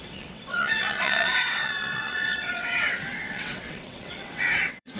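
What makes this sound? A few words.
rooster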